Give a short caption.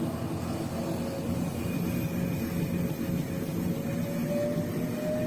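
Automatic napkin paper making machine running.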